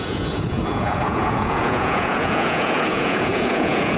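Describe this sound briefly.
Jet engine noise from a six-ship formation of F-16 fighter jets flying past.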